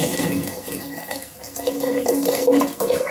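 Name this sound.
pouring water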